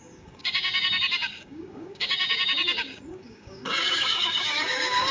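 Goat bleating twice, each call about a second long with a wavering tremble. About four seconds in, a horse's whinny begins.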